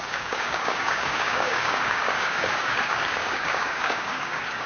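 Large audience applauding, many hands clapping together; the clapping builds over the first second or two and dies down near the end.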